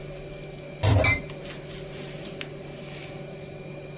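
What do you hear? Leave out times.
Milk poured from a glass cup into a nonstick pan.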